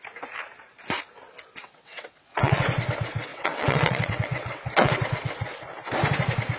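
Motorcycle-style engine sound with a fast, even throb. It starts suddenly about two and a half seconds in and runs in three stretches with brief drops between them, after a few faint clicks.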